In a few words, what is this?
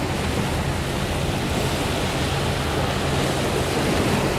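ocean waves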